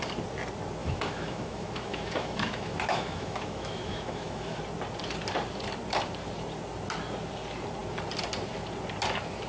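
Irregular light clicks and taps, roughly one or two a second, over a faint steady hum, as a man on crutches and a dog move slowly across the floor.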